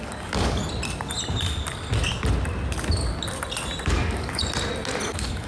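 Table tennis balls clicking sharply and irregularly off bats and tables during rallies, with a couple of heavier thuds about a half and four seconds in and short high squeaks.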